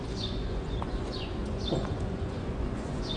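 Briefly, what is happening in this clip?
Small birds chirping.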